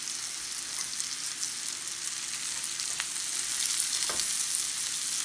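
Pheasant back mushrooms and ramp stems sizzling steadily in peanut oil and butter in a cast-iron skillet. About halfway through, a utensil starts stirring the pan, with a few sharp clicks against the iron.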